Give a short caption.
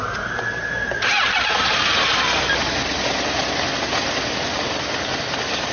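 Motorcycle being started.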